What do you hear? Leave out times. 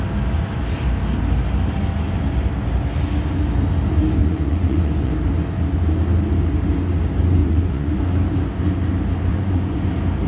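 Inside an MTR M-Train carriage at a station.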